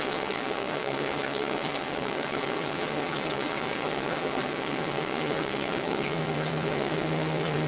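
Oxyhydrogen (HHO) gas bubbling steadily up through water from a submerged diffuser in a glass tank, with a low steady hum underneath that grows stronger about six and a half seconds in.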